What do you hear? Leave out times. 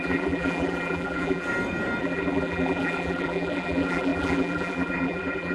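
Union Pacific mixed freight train's cars rolling past on the rails with a steady rumble.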